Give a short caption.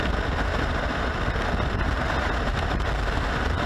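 Motorcycle riding at a steady speed: loud, even wind rush over the microphone, mixed with engine and road noise.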